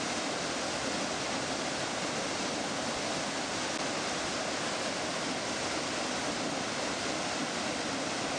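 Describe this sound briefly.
Steady rush of a waterfall and whitewater mountain torrent pouring over rock in a narrow gorge.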